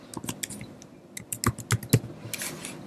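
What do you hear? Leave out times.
Typing on a computer keyboard.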